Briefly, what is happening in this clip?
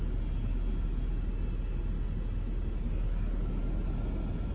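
Helicopter in flight heard from inside its cabin: a steady low rumble of engine and rotor, with a faint steady whine above it.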